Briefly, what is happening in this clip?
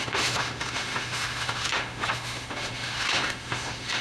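Scissors snipping through green construction paper in short irregular cuts, with the paper rustling as it is turned. Faint, over a low steady hum.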